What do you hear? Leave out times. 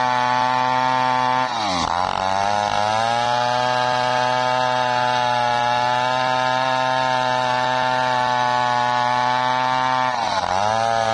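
Stihl two-stroke chainsaw running at full throttle while ripping a dry waru (sea hibiscus) log lengthwise with a blunt chain. The engine note holds steady.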